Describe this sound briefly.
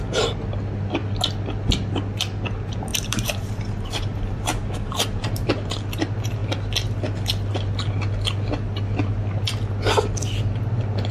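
A person chewing smoked pork leg and rice eaten by hand, close to the microphone.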